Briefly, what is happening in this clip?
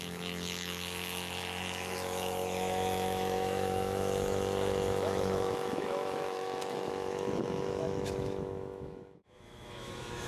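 Engine of a radio-controlled scale model airplane running steadily under power as it takes off and flies.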